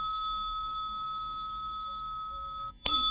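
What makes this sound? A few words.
alarm clock chime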